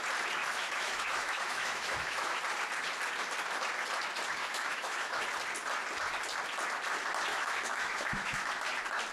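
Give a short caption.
Audience applauding steadily.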